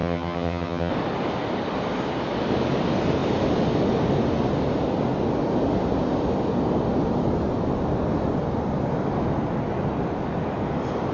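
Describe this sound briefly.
Steady wind noise on the microphone over the wash of low surf on a sandy beach.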